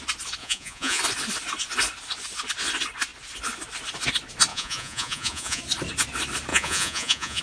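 Close-miked wet chewing and smacking of cooked octopus, a steady run of small, irregular clicks and squelches.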